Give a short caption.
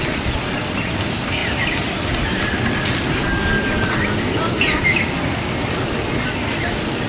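Outdoor ambience: a steady low background rumble with scattered short bird chirps.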